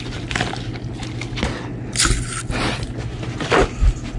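Handling noise close to the microphone as a German Shepherd noses at the camera: scattered clicks and rustles, a longer rustle about two seconds in, and two low thumps near the end, the loudest sounds here.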